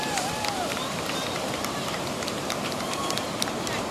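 Ocean surf breaking on a beach: a steady rush of waves, with a person's wavering whoop in the first second.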